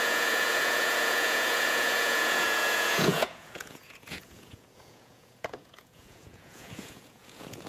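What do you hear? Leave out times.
Cordless drill drilling a hole in a carbon-fibre side skirt for a number 10 screw: a short burst.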